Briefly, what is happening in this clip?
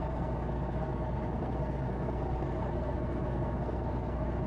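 2001 MCI D4000 coach's Detroit Diesel Series 60 engine running steadily, heard from inside the bus.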